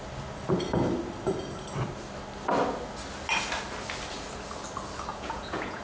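Drinking glasses and a water bottle being handled on a table: a series of knocks and clinks, a few with a brief ringing, the loudest about two and a half seconds in.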